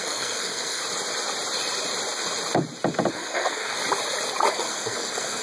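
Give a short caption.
Creek water flowing steadily.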